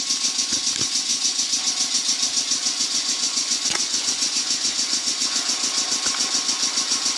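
Air compressor of a stationary Choshi Electric Railway electric train running with a steady, rapid chugging of about seven beats a second, cut off suddenly near the end. There is one sharp click about three and a half seconds in.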